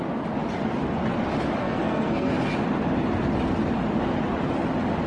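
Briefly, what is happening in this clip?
Steady rumble of a passenger train's 25T coaches rolling along the rails.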